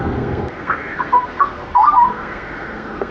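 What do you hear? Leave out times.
White-eared bulbul calling.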